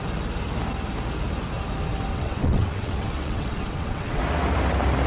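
Car door slammed shut with one heavy thump about two and a half seconds in, over steady street traffic. Near the end the low rumble of traffic grows louder as a car pulls away.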